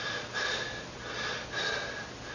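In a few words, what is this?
breathing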